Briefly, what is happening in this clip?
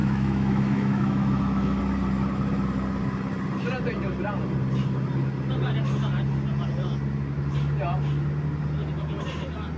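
Heavy vehicles' diesel engines running at low speed through a tight hairpin bend.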